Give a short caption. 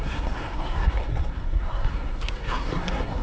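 A small stream trickling over stones.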